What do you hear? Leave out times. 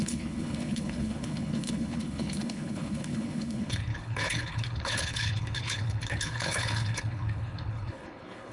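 Iced coffee poured from a plastic pouch over ice cubes in a glass.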